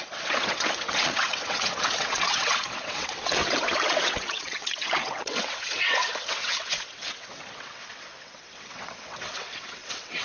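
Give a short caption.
Shallow stream water splashing and sloshing as a woven plastic sack is swished and dipped through it, in irregular bursts.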